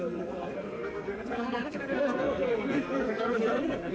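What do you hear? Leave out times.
Several people talking over one another in a crowd, a steady chatter of overlapping voices with no single clear speaker.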